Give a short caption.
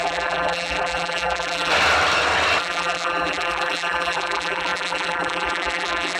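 Freight train passing close by.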